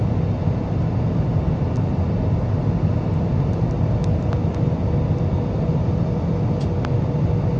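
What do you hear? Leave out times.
Jet airliner cabin noise on the descent: a steady low roar of engines and rushing air, with a constant hum running through it.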